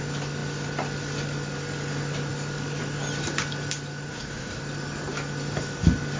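Wooden rolling pin rolling out pie pastry on a wooden board: a soft rubbing roll with a few light knocks and one low thump, over a steady low hum.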